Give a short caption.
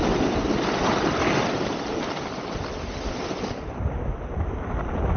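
Wind rushing over the camera microphone, mixed with the hiss of skis sliding and scraping over groomed snow during a downhill run.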